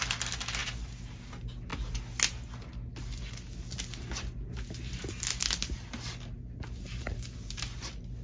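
Hands and a smoothing tool sweeping across the clear plastic film over a rolled diamond painting canvas, making a series of rustling swishes. The canvas is being flattened after unrolling.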